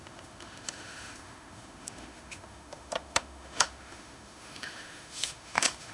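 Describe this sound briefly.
Scattered sharp plastic clicks and taps as hands seat the main power plug and the wiring connector onto an electric motorcycle's battery.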